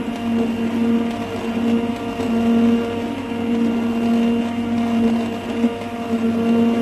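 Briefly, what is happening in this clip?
Hand-held immersion blender running in a pot of boiled carrot soup, its motor humming steadily as it purees the vegetables.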